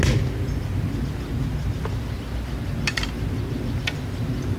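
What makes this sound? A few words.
recurve bow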